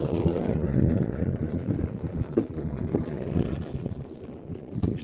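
Wind buffeting the microphone: an uneven low rumble, with a few light clicks of handling.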